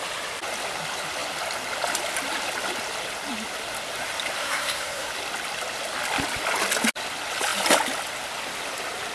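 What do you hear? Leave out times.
Shallow river running steadily over riffles, with occasional short splashes of hands reaching into the water.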